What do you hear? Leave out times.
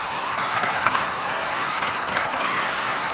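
Bangladesh Railway commuter train running at speed along the concrete slab track of an elevated viaduct, heard from beside the coaches: a steady noise of wheels on rails with wind rushing past the microphone.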